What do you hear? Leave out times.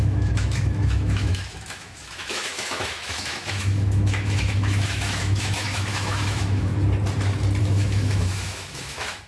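Washing machine running a wash: a steady motor hum with the churn of water and clothes.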